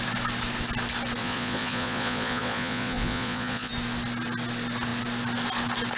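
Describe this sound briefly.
A metal spoon clicking and scraping against glass, with the crinkle of a plastic pouch of powdered juice mix being opened and spooned from. A steady low hum runs underneath.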